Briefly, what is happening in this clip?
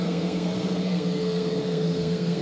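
Hoover Preferred (Spirit) U5018 upright vacuum cleaner running on carpet: a steady motor hum under the rush of air, swelling and easing slightly as the nozzle is pushed back and forth.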